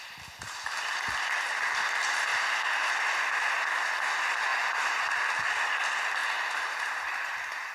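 Audience applauding, swelling over the first second and then slowly dying away.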